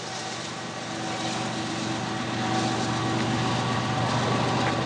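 GE ES44AC diesel locomotive, the rear distributed-power unit of a coal train, running as it pulls away: a steady low engine drone with a faint held whine over rolling noise, growing a little louder through the middle.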